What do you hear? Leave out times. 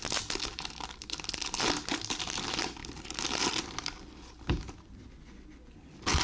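Foil wrappers of Topps Stadium Club baseball card packs crinkling and tearing as they are ripped open, in stretches with short pauses and a few sharp taps.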